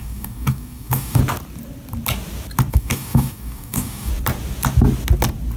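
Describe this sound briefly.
Fingers poking and squishing fluffy slime, giving many irregular sharp clicks and pops.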